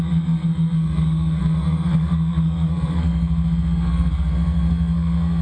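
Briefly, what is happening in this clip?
Quadcopter's electric motors and propellers, heard from a camera mounted on the craft: a steady whine over a loud low rumble.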